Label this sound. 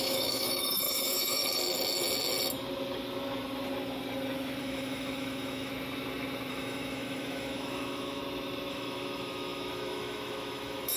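bench grinder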